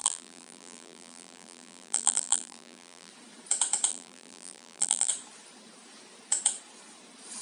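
Keys clicking on a computer keyboard, in five short bursts of two to four keystrokes each, over a low room hiss.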